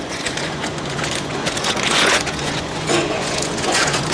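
Rustling, crinkling and light clattering as packaged parts are rummaged through on a workbench, loudest about two seconds in, over a steady low hum.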